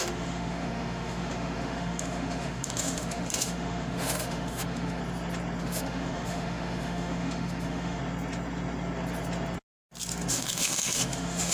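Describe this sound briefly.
A metal fork clinks and scrapes against a glass bowl as instant noodles are mixed. Foil seasoning sachets crinkle and seasoning is shaken out, over a steady low hum.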